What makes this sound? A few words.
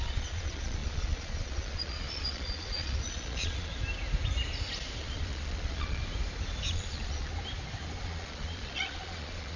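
birds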